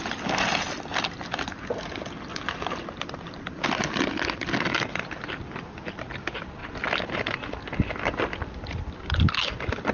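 Crinkling of a plastic food packet as dry food is poured out, then crunchy snack being bitten and chewed close to the microphone, with irregular crackly crunches. The loudest crunch comes near the end.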